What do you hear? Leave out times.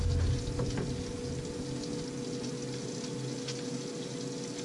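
Bass boat's live well pump running with a steady hum while water pours into the well.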